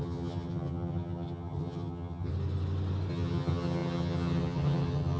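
Chevy C10 pickup's engine and tyre noise heard inside the cab while driving. About halfway through it gets louder with a deeper note added, then rises slowly in pitch as the truck speeds up.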